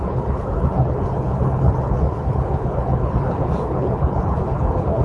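Steady low rumble of tyre, road and engine noise inside a moving car's cabin.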